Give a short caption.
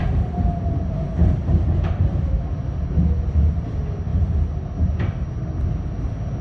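R68 subway train, heard from inside the car, rolling and slowing into a station.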